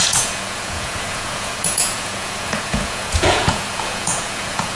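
Computer keyboard keys and mouse buttons clicking: about ten short, faint clicks spread unevenly, some in quick pairs.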